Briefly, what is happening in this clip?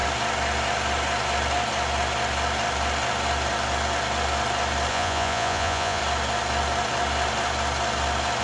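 Film projector running: a steady mechanical whir and hiss with a constant tone through it and a low, even rhythmic pulse.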